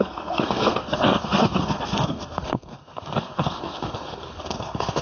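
Rustling and crunching in straw bedding as a goat moves about the pen, with two sharp clicks, one about two and a half seconds in and one near the end.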